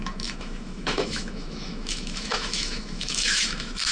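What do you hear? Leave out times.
Kitchen handling sounds: scattered light clicks and knocks.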